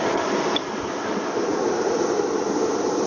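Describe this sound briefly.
Ridable miniature live-steam train running along the track.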